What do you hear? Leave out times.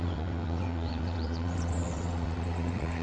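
Diesel engine of an eight-wheel tipper truck running steadily with a deep hum while its hydraulic ram raises the tipper body, with birds chirping.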